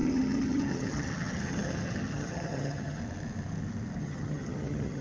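Pair of Minitrix N-scale V160 diesel locomotives hauling freight wagons past close by: a steady rolling rumble of small wheels on track with motor hum, loudest at the start and easing slightly.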